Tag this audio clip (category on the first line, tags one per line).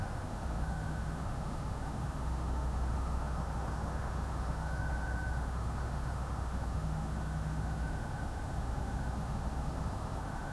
Soundscapes > Nature
soundscape
alice-holt-forest
data-to-sound
weather-data
Dendrophone
nature
artistic-intervention
field-recording
modified-soundscape
natural-soundscape
phenological-recording
raspberry-pi
sound-installation